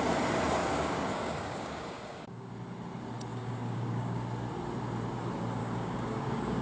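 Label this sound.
train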